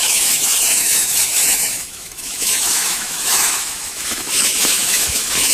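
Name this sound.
leaf litter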